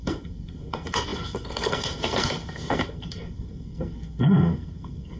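Crisp crunching and chewing of a crunchy almond-flour Mexican Wedding cookie, a run of sharp crackly crunches, mixed with the crinkle of its foil-lined snack packet being handled. A short hummed "mm" about four seconds in.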